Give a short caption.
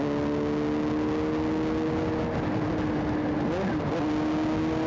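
Motorcycle with a freshly fitted aftermarket Orion exhaust pipe, really loud, running at cruising speed. The engine note sags slowly and picks back up a few times.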